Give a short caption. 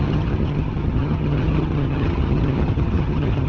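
Wind rushing and buffeting over the microphone of a motorcycle ridden at road speed, a steady low rush that buries the engine note.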